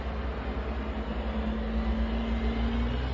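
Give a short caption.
A vehicle passing on the road below.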